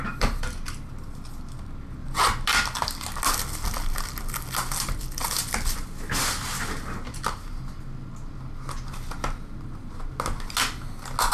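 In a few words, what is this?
card pack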